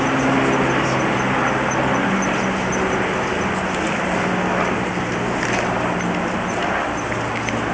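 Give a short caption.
Steady hiss and hall ambience of an old videotape recording, with a thin steady high whine and a faint low murmur of voices.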